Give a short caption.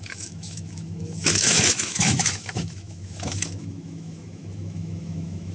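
Plastic packaging of frozen food crinkling as it is handled, in several short bursts, over a low steady hum.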